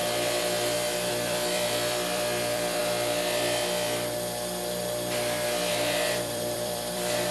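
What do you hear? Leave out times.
Old electric bench buffer motor running with a steady hum while a pocket-knife blade is held against its small spinning wheel.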